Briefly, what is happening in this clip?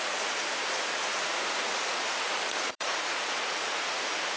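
Steady, even hiss of outdoor background noise with no distinct events.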